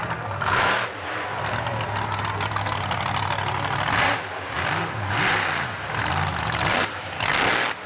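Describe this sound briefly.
Mega truck engine revving in short, repeated throttle bursts.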